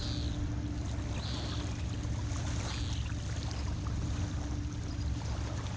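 Steady low drone of a distant vessel's engine, with water washing lightly at the shoreline.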